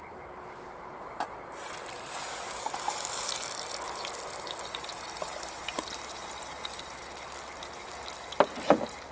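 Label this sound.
frying steak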